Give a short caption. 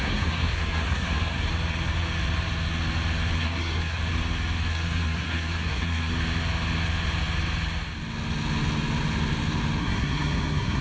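Piper PA-18 Super Cub's piston engine and propeller droning steadily in flight, heard from inside the cockpit.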